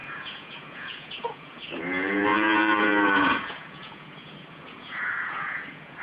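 A cow lows once, a single moo of about a second and a half starting about two seconds in, its pitch dropping at the end.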